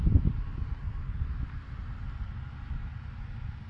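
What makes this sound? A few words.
wind noise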